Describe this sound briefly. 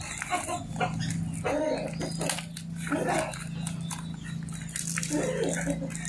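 Banana leaves crackling and rustling as they are handled and folded to wrap tamales, over a steady low hum. A few short pitched calls sound in the background.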